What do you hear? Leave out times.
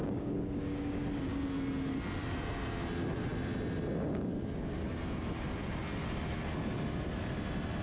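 Yamaha R1 RN22 crossplane inline-four sportbike engine running under load at road speed, heard onboard. The engine note climbs as the bike accelerates.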